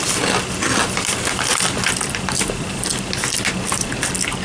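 Plastic snack packets crinkling as they are handled, mixed with crunchy chewing of a dry savoury snack: a string of irregular sharp crackles.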